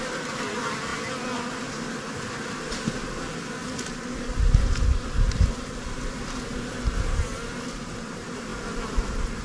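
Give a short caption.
Honeybee colony in its hive giving off a steady hum of many beating wings. Louder low rumbles come and go over it.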